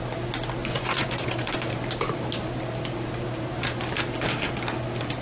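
Wooden chopsticks clicking and tapping against a ceramic bowl and against each other as raw chicken pieces are picked up. The clicks are irregular and come in two flurries, over a steady low hum.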